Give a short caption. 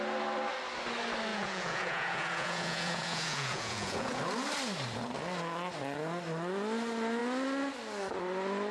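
Ford Escort Mk1 rally car's engine revving hard on a gravel stage, its pitch climbing and falling again and again through gear changes.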